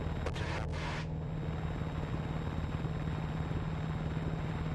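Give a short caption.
Piper PA-28's piston engine and propeller droning steadily at takeoff power, heard inside the cockpit through the takeoff roll, liftoff and initial climb.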